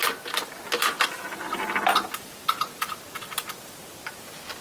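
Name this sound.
rifle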